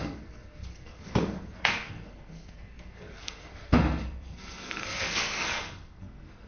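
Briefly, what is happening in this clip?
Cardboard box being opened by hand: packing tape slit and peeled off with rasping tearing noises and the flaps pulled open, with scattered knocks and rustles from handling the box and its styrofoam packing.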